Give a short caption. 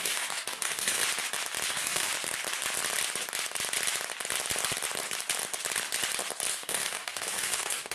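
A burning ground firecracker item going off in a fast, dense string of small bangs, too close together to count, at an even loudness without a break.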